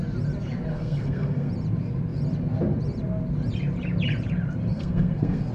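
Budgerigars chirping: a stream of short, high chirps and squeaky calls, with a few louder calls about four seconds in, over a steady low hum.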